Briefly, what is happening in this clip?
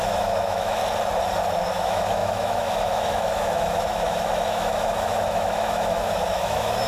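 Multirotor drone's motors and propellers running steadily, heard from the camera on the drone itself.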